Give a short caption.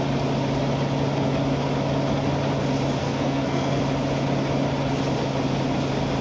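Rice thresher running steadily under engine power: a constant low hum with a strong steady tone that holds the same pitch throughout.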